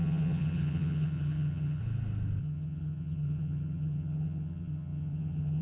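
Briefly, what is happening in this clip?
Subaru Impreza's flat-four boxer engine under hard acceleration on a track lap, heard from inside the cabin. Its note climbs steadily and drops sharply at each upshift.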